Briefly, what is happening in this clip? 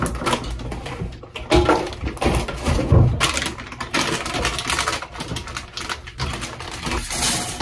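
Household handling sounds: rustling with a run of small clicks and taps as things are picked up and set down on a kitchen counter.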